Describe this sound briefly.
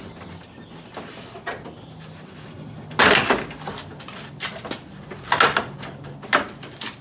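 Plastic front grille of a third-generation Toyota Tacoma being wiggled and pulled loose by hand.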